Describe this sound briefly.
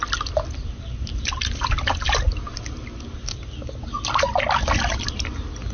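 Water splashing and dripping in a plastic tub as a puppy is washed by hand: irregular small splashes and drips, a few louder ones in bunches.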